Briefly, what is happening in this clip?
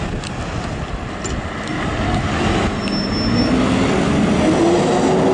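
Volvo FL fire engine pulling away, its diesel engine and road noise making a steady rumble.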